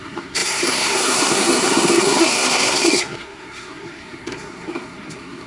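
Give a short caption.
Sandpaper held against a small turned wooden snowman hat spinning on a running wood lathe.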